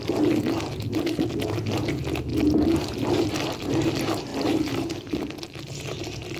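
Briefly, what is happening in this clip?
Thick reduced milk in the final stage of becoming khoya bubbling faintly in a karahi while a wooden spatula stirs and scrapes it, with a few light clicks now and then.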